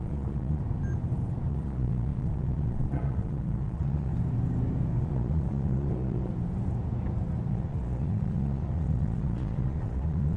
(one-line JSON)
{"title": "Rte du Port, Bourdeau, France - Cloche de Bourdeau", "date": "2020-07-19 12:00:00", "description": "Sonnerie de la cloche de la chapelle de Bourdeau à midi. Beaucoup de bruit de circulation automobile.", "latitude": "45.68", "longitude": "5.85", "altitude": "321", "timezone": "Europe/Paris"}